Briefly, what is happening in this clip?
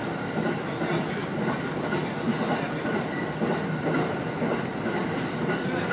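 Sōbu Line Rapid commuter train running along the track, heard from inside at the front.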